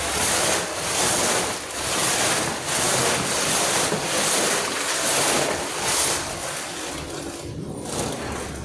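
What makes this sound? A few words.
footsteps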